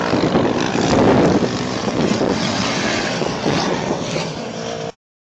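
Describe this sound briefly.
Loud, distorted sound of off-road vehicle engines running and revving, with the pitch rising and falling.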